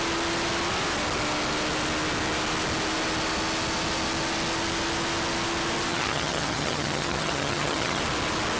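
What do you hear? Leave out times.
A Honda motorcycle running flat out at close to 300 km/h. Heavy wind rush over the microphone covers a steady high-revving engine note that barely changes pitch.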